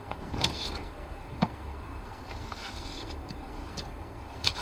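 Scattered light clicks and scrapes of a model-railway stock rail being slid into the chairs of a P4 turnout kit's sleeper base, with two sharper clicks near the end.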